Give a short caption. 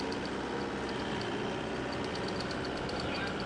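New Holland C232 skid steer's diesel engine running steadily.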